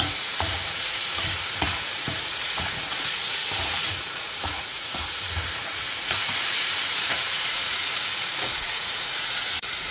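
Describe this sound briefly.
Chopped onion and tomato sizzling in oil in a stainless steel pan, stirred with a steel spoon that scrapes and clicks against the pan now and then.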